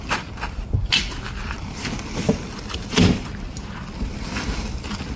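Fold-out rooftop tent being opened by pulling down its telescoping aluminium ladder: light clicks and rattles, with two sharp clacks, one about a second in and one about three seconds in.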